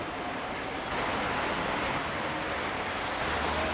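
Steady city street noise, a wash of traffic rumble and hiss, a little louder from about a second in, with a low steady hum joining near the end.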